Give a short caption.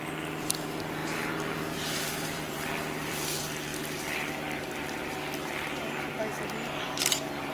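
Steady low drone of a distant engine.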